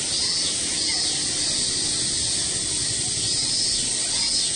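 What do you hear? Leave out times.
Outdoor summer ambience of insects chirring, with a regular pulsing call over a steady high hiss and a low wind rumble underneath.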